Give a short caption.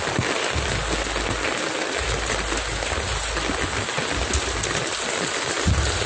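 Steady rain falling on a wet street: a continuous hiss with scattered drop ticks.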